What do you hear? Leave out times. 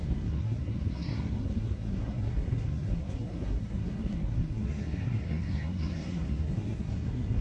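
Airliner cabin noise: a steady low rumble of engines and airflow.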